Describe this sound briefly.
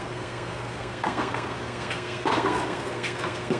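Tennis balls struck by rackets in a doubles rally on an indoor court: a handful of sharp pops, each ringing briefly in the big hall, with lighter ticks between them. A steady low hum runs under it all.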